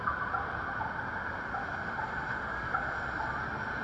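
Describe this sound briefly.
Traffic passing over a wet road: a steady wash of tyre hiss and engine noise as a bus and cars drive through the intersection, with short faint chirps now and then.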